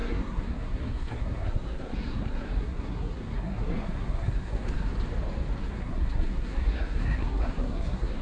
Airport lobby, A lot of tourists, Footsteps
Munich, Germany, 11 May, 19:25